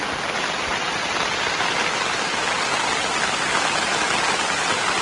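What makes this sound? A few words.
rain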